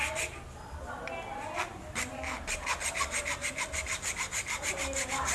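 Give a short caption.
Hand-held hacksaw blade sawing diagonal grooves into the friction lining of a motorcycle drum brake shoe, in rapid back-and-forth strokes.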